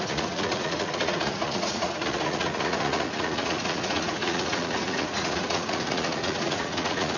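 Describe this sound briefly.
Baker's Pacers horse-racing slot machine's mechanism running, its gears and linkages clattering rapidly and continuously.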